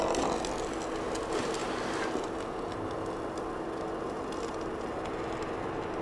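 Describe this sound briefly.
Small wooden spinning top with a needle tip spinning on a glass plate: faint dry ticking and rattling of the needle point on the glass.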